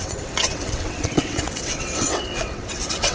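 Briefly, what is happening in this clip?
Light metallic clinks and scuffs of climbing gear against steel River's Edge climbing sticks as a climber steps up the tree.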